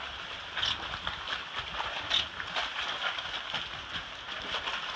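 Gusty storm wind buffeting the microphone, over choppy water splashing around the dock pilings.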